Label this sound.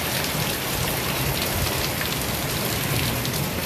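rain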